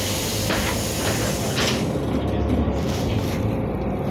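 Cabin noise of a NefAZ-5299 city bus under way: steady engine and road rumble, with a hiss that fades out about two seconds in and a few short rattles or knocks around the one- and two-second marks.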